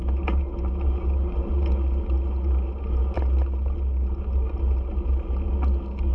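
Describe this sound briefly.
Steady low rumble of a motorcycle being ridden slowly, picked up by a camera mounted on the bike, with scattered clicks and rattles.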